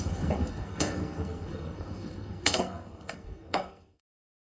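Metal spatula tapping against a stainless steel wok and bowl as cooked greens are scraped out: a few sharp, irregularly spaced ticks over a low background hum. The sound cuts off abruptly about four seconds in.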